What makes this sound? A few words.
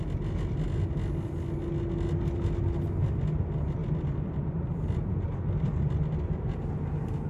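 car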